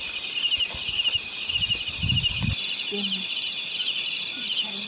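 Crickets chirping at night, faint and steady, in evenly repeated chirps over a continuous high trill. A few soft low thumps sound about one and a half seconds in.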